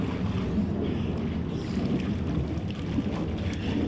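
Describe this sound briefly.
Pool water splashing and churning as a man and a large dog grapple chest to chest, with scattered short splashes over a steady low rumble.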